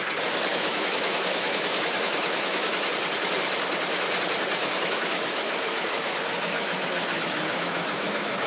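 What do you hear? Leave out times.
Multi-head computerised embroidery machine with sequin attachments running at speed, its needles stitching sequins onto fabric. The sound is loud and steady, a dense mechanical running noise with a high hiss over it.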